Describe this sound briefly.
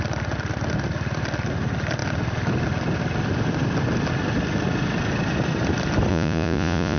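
Small motorcycle engine running while riding on a dirt track.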